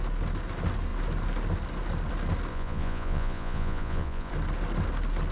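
Rain on the windshield and body of a moving car, heard from inside the cabin, over steady tyre and road noise on the wet pavement.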